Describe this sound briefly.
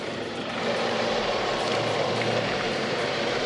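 Four-wheel-drive vehicle's engine running.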